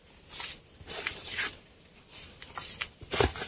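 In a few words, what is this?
plastic sheet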